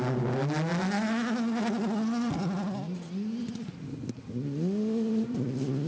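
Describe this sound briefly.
Rally car engines accelerating hard at full throttle.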